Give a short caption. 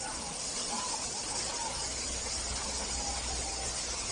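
Steady rushing hiss of a tall man-made waterfall.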